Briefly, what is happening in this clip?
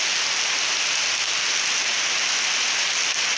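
Heavy rain falling in a steady, dense hiss.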